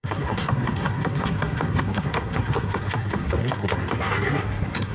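Motor-driven sugarcane juice crusher running, a steady hum with an even clatter of about five clicks a second.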